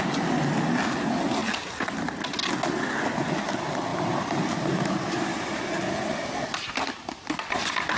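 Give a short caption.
Skateboard wheels rolling on rough concrete.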